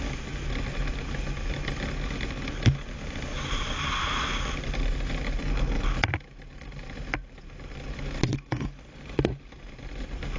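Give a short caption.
Steel runners of a DN iceboat rumbling and hissing steadily over flat ice while it sails, mixed with wind on the microphone.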